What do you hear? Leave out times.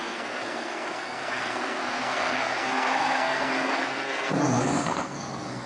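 Diesel truck engines running and revving loudly.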